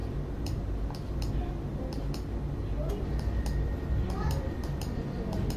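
Computer mouse clicking and scroll-wheel ticking over a steady low hum: a long run of sharp, irregular clicks, about two to three a second.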